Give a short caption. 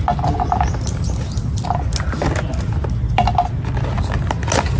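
Banana flower being cleaned by hand: irregular crisp snaps, cracks and tearing as the bracts are peeled back and the floret clusters are pulled off, over a faint steady low hum.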